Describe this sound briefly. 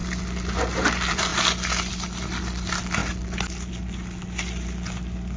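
Plastic cling wrap crinkling faintly as it is wrapped and pressed around a rolled sandwich.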